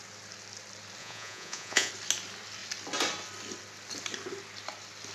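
A metal slotted spoon stirring raw mango pieces and lumps of jaggery in a kadhai, over a faint sizzle of the mixture cooking. The stirring starts about one and a half seconds in, with a few sharp scrapes and clinks of the spoon against the pan.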